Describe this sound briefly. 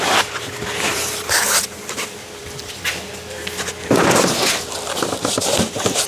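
Dense foam packing blocks being pulled off a crated spray drone and handled.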